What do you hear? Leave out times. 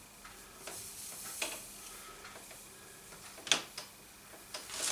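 A thin wooden strip handled and pressed by hand against a heated steel bending iron: irregular light clicks, taps and short scrapes of wood on metal.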